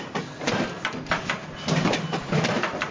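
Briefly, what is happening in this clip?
Fotopoulos pot-tray transplanter running: a steady machine hum under a string of sharp clacks and knocks from its moving parts.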